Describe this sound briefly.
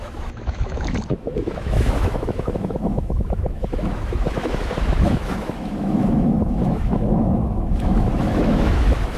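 Shallow beach water sloshing and rushing over a camera's microphone as it is dipped under the surface, coming in uneven surges.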